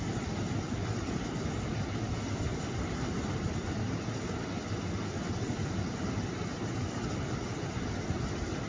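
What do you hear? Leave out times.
Small waterfall pouring over a rock ledge into a shallow pool.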